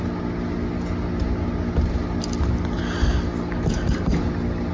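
Plastic Apple II Plus double-shot keycaps being handled, with three quick light clicks about four seconds in as caps tap together. A steady low hum runs underneath.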